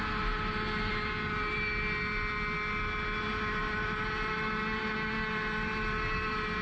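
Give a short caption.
Tomos 50 cc two-stroke racing moped engine held at high revs, heard onboard over rushing wind.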